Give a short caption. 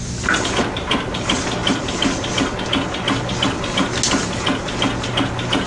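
Compressed-air engine running.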